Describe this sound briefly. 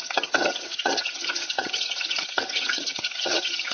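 Green chillies and curry leaves sizzling steadily in hot oil with popped mustard seeds in a metal pan.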